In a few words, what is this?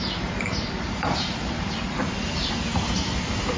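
mortar and pestle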